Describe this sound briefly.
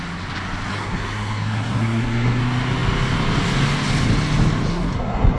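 2012 Toyota Yaris driving by, its engine note rising slowly in pitch and growing louder as it comes closer.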